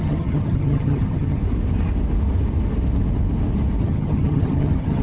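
Steady low rumble of a car driving along the highway, engine and tyre noise with no change in pace.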